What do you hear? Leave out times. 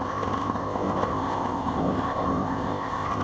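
Two-stroke dirt bike engine being ridden, revving up and down as the throttle is worked.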